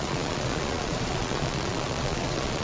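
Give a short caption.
Muddy floodwater spilling over from a weir that is over capacity, rushing fast across the ground right by the microphone: a steady, even rush of water.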